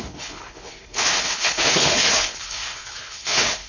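Packaging being handled: plastic-wrapped items and cardboard box flaps rustling in a few short spells.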